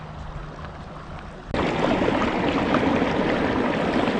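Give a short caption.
Steady rushing water across several cut-together shots.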